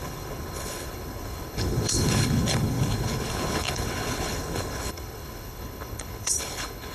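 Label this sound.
backpack buckle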